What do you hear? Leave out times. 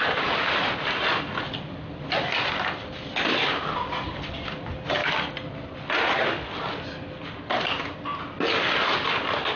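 Metal spoon scooping wet cement mortar with gravel from a plastic tub and packing it into a plastic-lined mould: repeated gritty scrapes of the spoon against the tub and wet plops of mortar.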